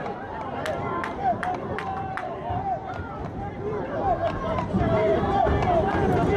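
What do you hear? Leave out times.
Football stadium crowd.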